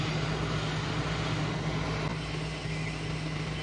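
Hot air rework station blowing: a steady rush of air with a low fan-motor hum, as it heats a surface-mount resistor on the graphics card to solder it. The airflow stops abruptly at the very end.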